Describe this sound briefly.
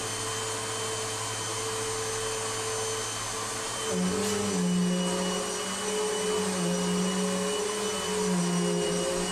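Vacuum cleaner running steadily.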